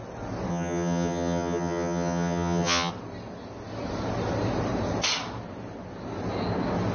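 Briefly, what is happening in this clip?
Pneumatic airless paint sprayer running while the gun sprays.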